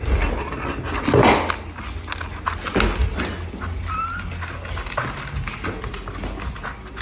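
A puppy and small kittens scuffling and scrabbling about, paws and bodies on a cat bed and a hard floor, with many small knocks and one louder bump about one and a half seconds in. A few faint, short, high calls come about four and five seconds in.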